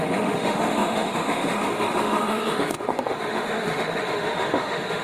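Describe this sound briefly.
G-scale model passenger train rolling past close by, its wheels making a steady rumble on the track.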